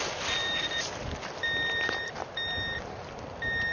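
Handheld metal-detecting pinpointer beeping in a steady high tone, four uneven beeps of about half a second each, as it is worked through loose soil over a metal target. Soft scraping of dirt runs underneath, with one sharp click about two seconds in.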